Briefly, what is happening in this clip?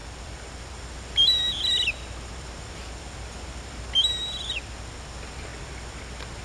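Gull screaming.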